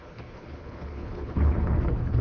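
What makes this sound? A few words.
thunderstorm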